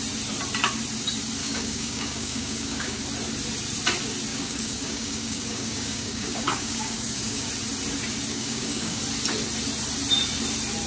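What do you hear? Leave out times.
Chicken and steak sizzling steadily on a hibachi flat-top griddle.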